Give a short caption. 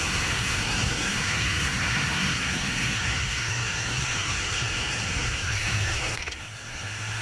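Racing kart engine at full racing pace, its pitch climbing as it accelerates down the straights and falling under braking for the corners, over and over.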